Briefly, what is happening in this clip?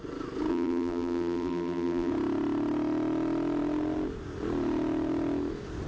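Motorcycle engine pulling under acceleration.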